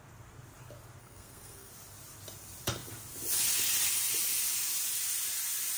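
Stovetop pressure cooker whistling: steam hisses out loudly and evenly under the weight from about three seconds in. This is its second whistle, marking the boil count. Just before it comes a single sharp knock.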